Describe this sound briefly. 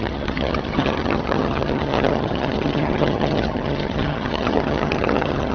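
E-bike tyres rolling over a rough track, a steady crunching noise with many small clicks and rattles, and wind on the microphone.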